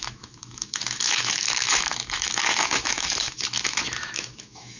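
Crinkling and tearing of a hockey card pack's foil wrapper as it is ripped open and the cards are pulled out, starting about a second in and dying away near the end.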